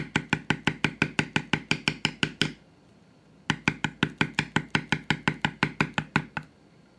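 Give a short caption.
A steel leather beveler being struck rapidly with a maul, beveling the cut lines of a floral design in damp veg-tan leather.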